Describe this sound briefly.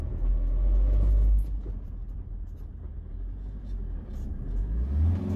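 Ford Transit van's engine heard from inside the cab, running with a low rumble.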